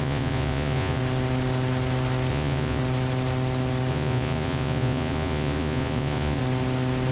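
Cessna 180's six-cylinder piston engine and propeller in a climb at climb power, a steady, even drone at one pitch over a steady hiss.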